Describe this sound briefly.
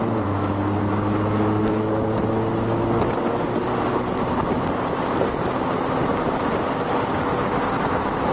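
Audi TT engine heard from inside the cabin at speed on a circuit.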